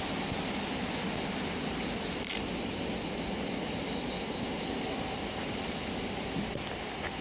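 Steady running noise of an electric train, heard from on board as it travels along the line, with a few short sharp clicks, the loudest about two-thirds of the way in.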